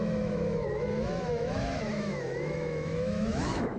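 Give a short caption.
Four brushless motors and propellers of an iFlight Nazgul Evoque F5 HD FPV quadcopter whining in flight, their pitch rising and falling with the throttle.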